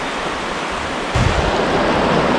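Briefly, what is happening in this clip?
Steady rush of a small river's flowing water.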